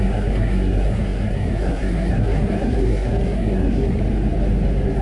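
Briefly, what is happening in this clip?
Paris Métro MP 05 rubber-tyred train running through a tunnel, heard from on board: a steady low rumble.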